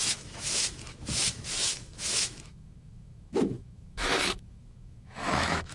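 Makeup brush strokes, scratchy and close: a run of five quick brushing strokes, about two a second, then a sharp click, then two longer sweeps of the brush across eyeshadow and eyelid.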